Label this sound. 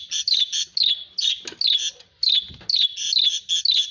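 budgerigar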